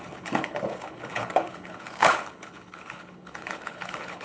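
Fingerboard toy packaging handled by hand: a run of small crinkles and clicks, with one sharp, louder crack about two seconds in.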